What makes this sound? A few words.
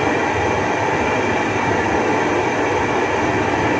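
gas burner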